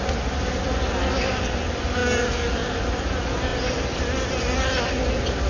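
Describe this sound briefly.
Honeybees buzzing steadily: the continuous hum of a colony's worker bees on the comb.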